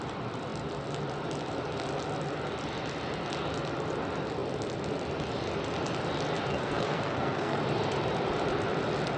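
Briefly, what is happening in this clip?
Boeing 737-400's two CFM56-3 turbofan engines running at taxi power: a steady jet noise that swells and eases a little as the airliner taxis past.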